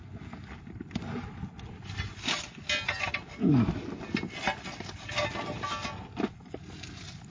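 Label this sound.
mower deck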